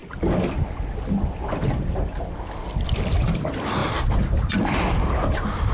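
Wind buffeting the microphone over water slapping against a small boat's hull, getting louder about half a second in. Scattered knocks and clicks of handling gear on the boat, with one sharp click about four and a half seconds in.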